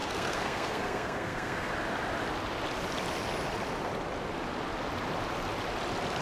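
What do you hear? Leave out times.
Mountain river running over a rocky bed with small rapids: a steady, even rush of water.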